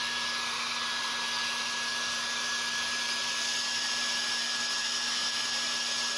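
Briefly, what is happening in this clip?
Blow dryer running steadily, a constant airflow hiss with a fixed motor whine, drying a Persian cat's fur after its bath.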